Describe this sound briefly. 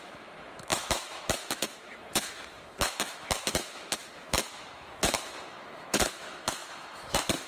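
Two consumer firework cakes, a Rebellion 25-shot and an Emerald City 16-shot, firing together.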